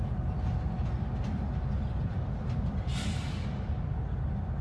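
GE GEU20 diesel-electric locomotive rumbling low and steady as it moves away along the track, with a few faint clicks from the wheels and a short hiss about three seconds in.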